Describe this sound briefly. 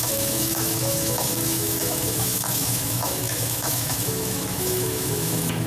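Chopped onions sizzling in hot oil in a stainless steel kadai as the tempering is sautéed, stirred with a perforated metal ladle that clicks and scrapes against the pan.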